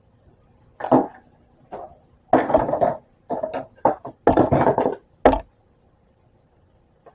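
A wooden spatula and a small metal mesh strainer knocking and scraping over a frying pan, as strained lemon pulp is worked through the mesh. There are about eight irregular knocks and short scrapes, the last one the sharpest.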